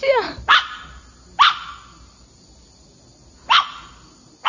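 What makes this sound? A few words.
dog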